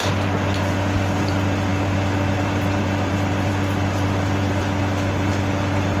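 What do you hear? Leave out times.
Steady low electric hum of a running room appliance such as a fan or air conditioner. Over it come a few scattered small clicks and taps from eating grilled pork belly by hand at the plate.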